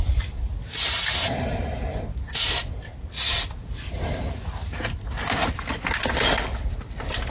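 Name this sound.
spray can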